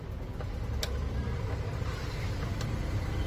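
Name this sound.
engine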